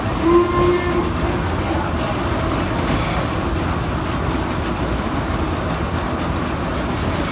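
Steam-powered sawmill machinery running: a steady rumble with a rhythmic clatter, a brief pitched tone about half a second in, and two short hisses, one about three seconds in and one near the end.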